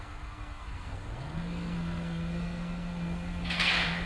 Mittags im Fussgängertunnel unter der stark befahrenen Jägerhofstrasse - Arbeitslärm vom Baumschnitt, Schritte und Fahrradfahrer - eine lose Gitterabdeckung.
soundmap nrw: social ambiences/ listen to the people - in & outdoor nearfield recordings